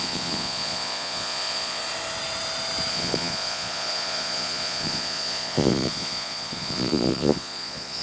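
Electric Belt-CP radio-controlled helicopter in flight, its motor and rotor giving a steady high whine. Irregular gusts of wind buffet the microphone from about five and a half seconds in.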